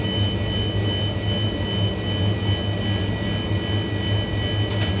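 Steady machine hum of a running appliance motor or fan, low with two faint high-pitched tones over it. A faint tap comes near the end.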